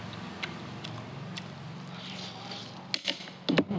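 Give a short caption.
Eating noises: scattered clicks and smacks from the mouth over a steady low hum.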